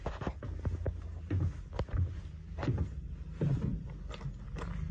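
Footsteps going down a school bus's ribbed entrance steps and out onto gravel: a string of separate knocks and scuffs over a steady low hum.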